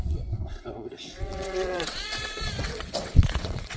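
A lamb bleating twice, about halfway through: first a lower call, then a higher, wavering one. A single sharp thump comes near the end.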